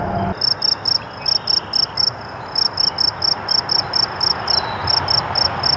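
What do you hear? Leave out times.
A frog croaking in a slow series of about eight low calls, evenly spaced.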